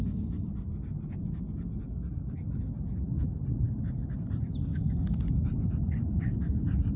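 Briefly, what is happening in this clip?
Dogs panting as an Australian Shepherd and a Miniature Pinscher play-wrestle.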